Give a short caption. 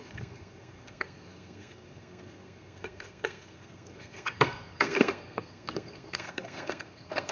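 Plastic seedling trays and a damp tissue being handled on a table.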